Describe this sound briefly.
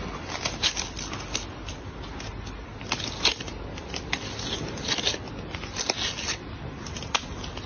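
Small watermelon being broken open by hand: the rind cracking and the crisp, juicy flesh crunching and tearing apart in a run of sharp, irregular cracks.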